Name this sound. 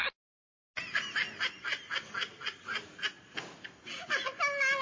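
laughter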